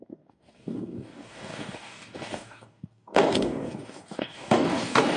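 Body-worn camera rubbing and jostling, with rustling and several sharp knocks and thuds; it gets loud from about three and a half seconds in.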